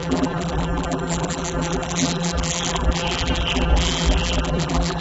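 Steady outdoor background noise with a faint run of quick, high-pitched chirps about one to three and a half seconds in.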